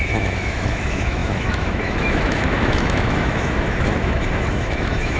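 Steady wind rumble on an action camera's microphone while riding a bicycle at speed, mixed with tyre and road noise and faint scattered ticks and rattles.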